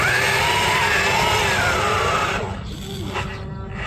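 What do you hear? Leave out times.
Small electric motors and gearboxes of radio-controlled construction models whining.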